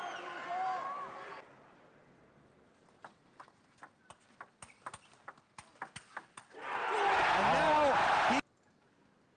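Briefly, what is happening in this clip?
Table tennis rallies: the celluloid ball clicks quickly off the bats and the table in runs of sharp ticks.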